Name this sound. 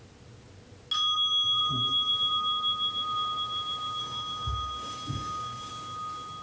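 bell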